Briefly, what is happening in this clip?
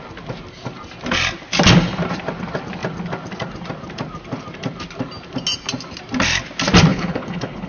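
Moody (Jacobson) sideshaft hit-and-miss gas engine with a new muffler, running.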